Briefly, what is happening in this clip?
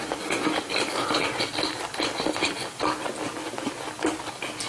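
Close-miked chewing of grilled saury with rice and soft tofu stew.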